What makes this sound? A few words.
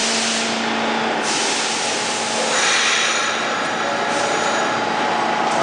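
subway train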